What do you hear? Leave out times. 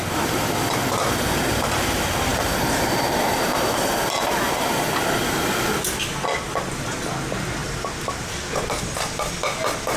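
Tongs and a wooden spatula scraping and clinking against a metal frying pan as sticky seafood sauce is stirred and pulled into strings.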